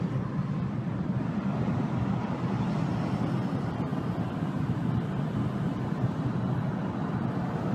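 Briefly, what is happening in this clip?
Steady road noise inside a moving car's cabin: tyres on the road and the engine running, with no break.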